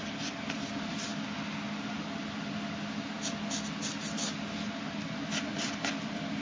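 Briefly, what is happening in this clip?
Graphite pencil scratching across paper in short, quick strokes, coming in bursts with brief pauses, as hair spikes are sketched.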